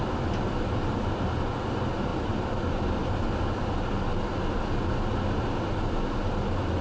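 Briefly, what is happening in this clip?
Steady road and engine noise of a moving car, heard from inside its cabin: an even low rumble with a hiss of tyre and wind noise over it.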